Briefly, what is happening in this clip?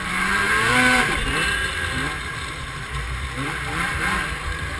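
Snowmobile engines running and revving on the move, the pitch rising and falling again and again over a steady rushing hiss.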